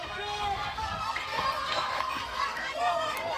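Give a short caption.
Many children shouting and cheering at once, their high voices overlapping into a continuous din.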